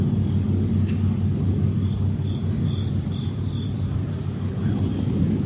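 Late-summer insect chorus: a steady high-pitched trill of crickets, with a row of about five short chirps about two seconds in, over a low steady rumble.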